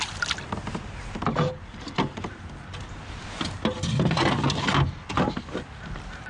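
Knocks and thumps of handling aboard a fishing kayak: a run of short, sharp hits against the hull and gear, busiest about three and a half to four and a half seconds in.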